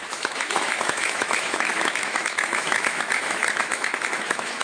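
Audience applauding, many hands clapping at once; the applause starts abruptly and stays steady.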